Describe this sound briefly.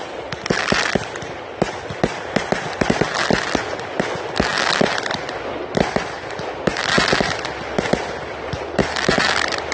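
Fireworks display.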